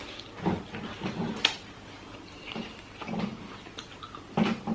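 Close-miked chewing and wet mouth sounds of someone eating rotisserie chicken in irregular short bursts, with a sharp click about one and a half seconds in.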